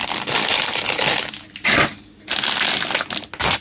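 Clear plastic bag crinkling and rustling as a sprue of plastic model figures is handled, with many small crackles and a brief silent gap about halfway.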